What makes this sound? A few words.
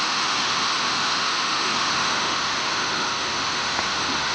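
hiss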